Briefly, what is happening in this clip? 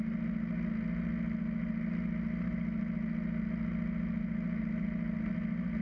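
Motorcycle engine idling steadily, heard close up from on the bike.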